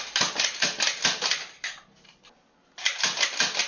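Dart Zone Storm Squad foam-dart blaster being primed and fired rapidly: fast runs of sharp plastic clicks and snaps, one burst lasting about two seconds and another starting about three seconds in.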